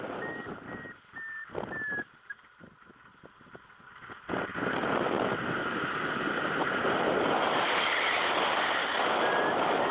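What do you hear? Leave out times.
Wind rushing over the microphone during a paraglider flight.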